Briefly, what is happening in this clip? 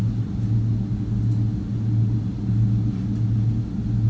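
A steady low hum, the room tone of a lecture hall, with no speech over it.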